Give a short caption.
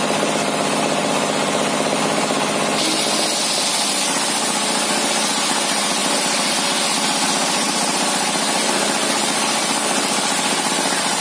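Single-cylinder diesel engine running steadily, driving a homemade table circular saw.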